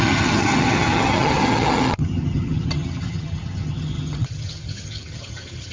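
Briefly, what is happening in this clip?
A pan of mutton in water on a gas burner: a low rumble.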